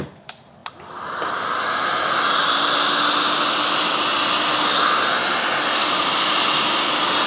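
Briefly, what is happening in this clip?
A few short knocks.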